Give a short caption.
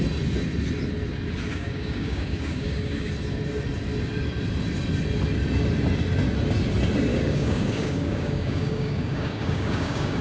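Norfolk Southern freight train's cars rolling past in a steady, heavy rumble.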